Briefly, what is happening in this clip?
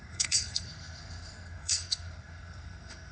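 Pruning shears snipping through rose hip stems.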